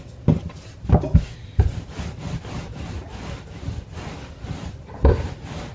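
Rolling pin working flatbread dough on a floured countertop: a soft rubbing as it rolls, broken by several knocks as the pin bumps the counter, the loudest about four and a half seconds in.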